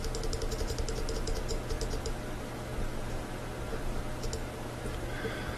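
Computer mouse clicking: a quick, even run of clicks for about two seconds, then a few single clicks, as the tuning step buttons of a web SDR are pressed repeatedly. A low steady hum lies underneath.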